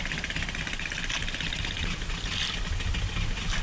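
Small boat engine idling steadily.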